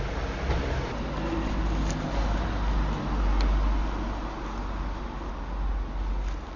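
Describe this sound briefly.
Street background with a steady low rumble, overlaid by a few small sharp clicks and rustles as the plastic holder of a folding bike lock is strapped to a bicycle frame with hook-and-loop straps.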